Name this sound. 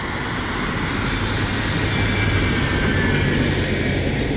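engine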